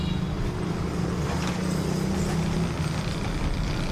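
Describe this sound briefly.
Road traffic close by.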